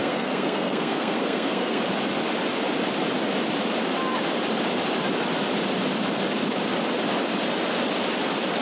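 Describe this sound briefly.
Surf breaking on a sandy beach: a steady, unbroken wash of wave noise.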